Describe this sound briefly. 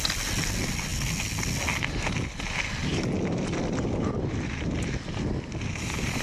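Mountain bike riding fast down a dirt trail.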